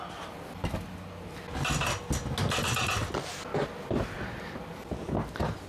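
Knocks and clatter of things being moved and set down on a wooden floor, with two short bursts of rattling about one and a half and two and a half seconds in.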